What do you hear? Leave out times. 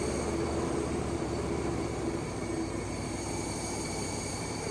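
GrimmerSchmidt 175 tow-behind air compressor running steadily, feeding air into a sprinkler system for a fall blowout, with an even low drone.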